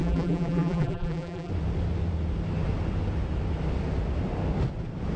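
Yamaha MT-07's 689 cc parallel-twin, fitted with an IXIL Hyperlow XL exhaust, running at a steady cruise of about 85 km/h, a low engine drone under a rush of wind. There is a short dip in the sound about four and a half seconds in. A louder, brighter engine sound cuts off abruptly right at the start.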